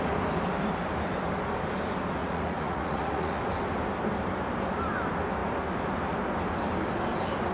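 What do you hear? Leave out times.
Steady outdoor background noise.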